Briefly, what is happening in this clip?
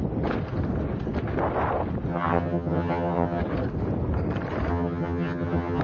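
Wind rushing over an action camera's microphone as a mountain bike rides fast down a dirt jump trail, with tyres crunching on dirt and the bike rattling over bumps.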